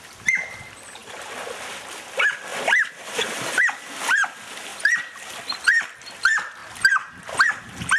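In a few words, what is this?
dog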